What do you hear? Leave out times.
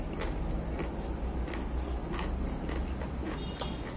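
Close-up mouth sounds of a man chewing smoked dry pork and rice.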